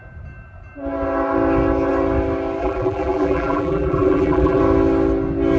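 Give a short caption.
Multi-tone air horn of an approaching BNSF diesel freight locomotive sounding the grade-crossing warning.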